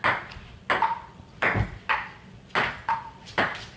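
A table tennis ball clicking off the paddles and the table in a steady rally, about two hits a second, some with a short ringing ping.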